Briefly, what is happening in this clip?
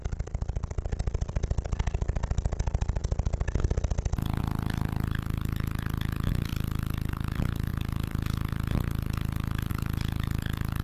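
A car-audio wall of sixteen Sundown NSV4 12-inch subwoofers playing a deep bass tone at high power, pushing air hard enough to float a pair of jeans.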